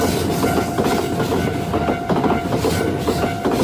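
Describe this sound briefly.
Kintetsu Nagoya Line electric train passing over a level crossing.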